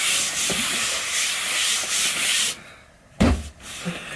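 A hand rubbing across the face of a large cardboard box, a steady scratchy brushing that stops about three seconds in. About half a second later comes a single dull thump against the box.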